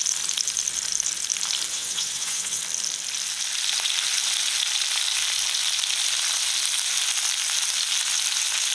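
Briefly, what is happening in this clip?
Rice-flour- and semolina-coated tol fish shallow-frying in oil in a pan.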